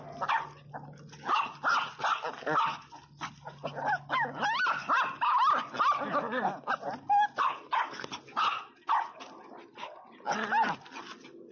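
A pack of small dogs, miniature pinschers and puppies, barking and yipping in short, sharp, overlapping bursts, most crowded and continuous around the middle.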